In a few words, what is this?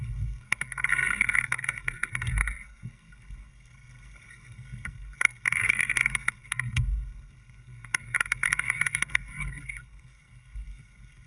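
sailboat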